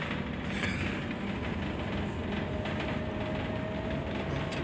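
Cabin noise inside a Scania articulated bus on the move: a steady rumble of engine and running gear, with a faint whine coming in around halfway.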